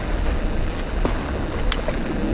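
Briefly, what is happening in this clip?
Wind buffeting the microphone over sea water washing against the shore rocks: a steady low rumble with no distinct events.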